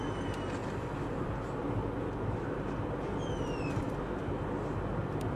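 Car driving along a road, heard from inside the car: a steady rush of tyre, road and engine noise with a low hum. A few faint, high, falling whistles sound over it.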